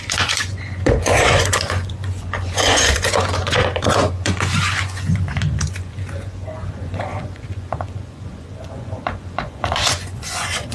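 Cardstock panel being slid and handled on a craft mat: a handful of short papery rustles and scrapes, mostly in the first half, with a quieter stretch before one more near the end.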